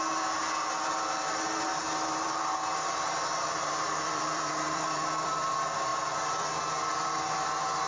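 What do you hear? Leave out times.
Electric horizontal band sawmill running with a steady hiss and hum.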